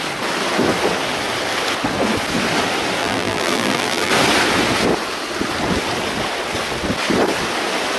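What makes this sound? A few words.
waves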